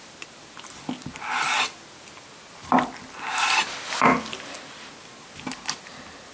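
Large kitchen knife slicing through a block of firm tofu on a wooden cutting board: soft sliding strokes through the tofu and sharp knocks of the blade on the board, one about two and a half seconds in and a louder one about four seconds in.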